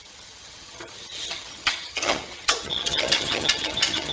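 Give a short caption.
Cold start of a Farm King MTD 990's Briggs & Stratton 16 hp cast-iron single-cylinder engine.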